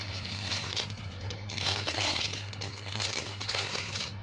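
Clear plastic wrapping crinkling in uneven bursts as it is pulled open by hand, with one sharp snap about a second in. The crinkling stops shortly before the end.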